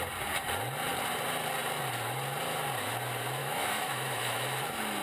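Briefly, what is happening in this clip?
Turbocharged diesel engine of an International Harvester superstock pulling tractor, heard close from its hood, being revved up and down several times, its pitch rising and falling with each blip of the throttle.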